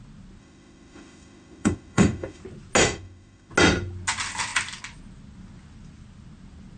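Small hammer driving a hobnail into a boot's leather sole: four sharp strikes about two seconds in, a light tap followed by three harder blows, the last two loudest. A brief clinking rattle follows half a second later.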